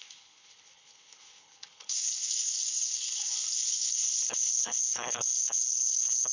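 Ultrasonic cleaner switching on after a couple of button clicks: a loud high hiss starts suddenly about two seconds in and runs steadily, with a steady high whine joining it about three seconds later.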